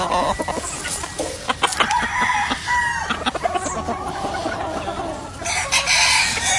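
Chickens clucking, with a rooster crowing about two seconds in.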